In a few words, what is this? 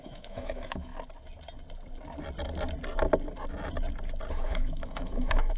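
yell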